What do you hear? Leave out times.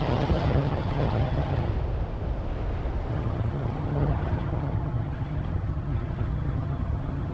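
Steady rumble of a car driving, with wind buffeting the microphone.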